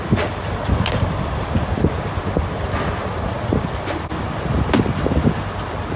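Sharp cracks of softball impacts in a batting cage, about half a second, just over a second and about four and a half seconds in, with a few duller knocks between them, over a steady low rumble of wind on the microphone.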